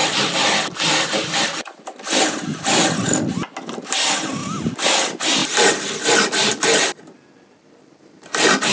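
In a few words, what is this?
drill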